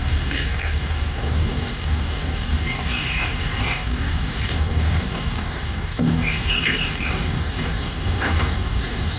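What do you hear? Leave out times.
Diced peppers and tomatoes sizzling in a cast-iron skillet over charcoal, with a utensil scraping and knocking against the pan as they are stirred.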